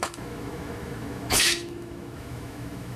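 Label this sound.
air rifle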